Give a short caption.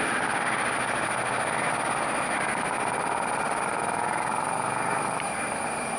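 Jet airliner's engines roaring and fluttering as it climbs away after takeoff.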